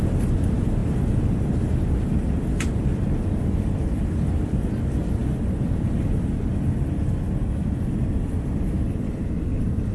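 Steady low rumble of an Airbus A330-200's cabin noise in flight, with one faint click about two and a half seconds in.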